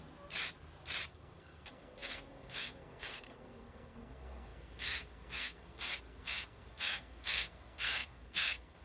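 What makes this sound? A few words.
spray can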